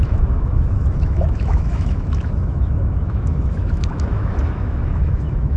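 Steady low rumble of wind on the microphone, with a few faint light clicks.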